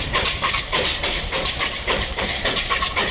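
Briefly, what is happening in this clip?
Narrow-gauge steam locomotive pulling away with a train, its exhaust chuffs quickening steadily, with steam hissing.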